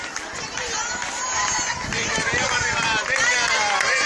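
Spectators' voices calling out along the street, louder in the last second, over the runner's own footsteps and the handheld phone being jostled with each stride.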